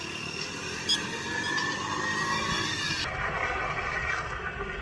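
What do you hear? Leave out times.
Auto-rickshaw's small engine running and revving as the three-wheeler turns, its pitch rising and falling.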